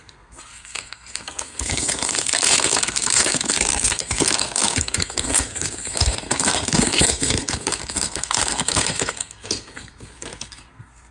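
Foil wrapper of a 2023 Topps Chrome Update trading-card pack being torn open and crinkled in the hands. The dense crackle starts about one and a half seconds in and dies away near the end.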